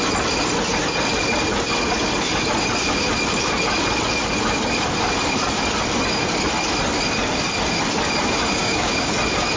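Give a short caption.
Antique belt-driven threshing machine running steadily: a loud, dense mechanical noise of turning belts, pulleys and shaking works.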